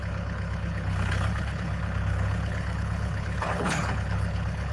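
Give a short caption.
Mahindra compact diesel tractor engine running steadily at a low idle-like speed.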